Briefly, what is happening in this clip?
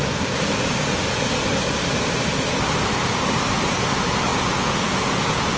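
Waterfall pouring into a river pool below a dam.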